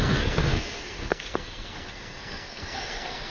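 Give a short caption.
Paracord being handled and drawn back through a loop, with soft rustling and a few light clicks over the rush of wind on the microphone.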